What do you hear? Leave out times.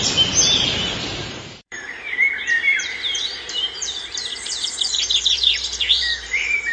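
Small birds chirping and trilling in many short, repeated calls over a faint steady background noise.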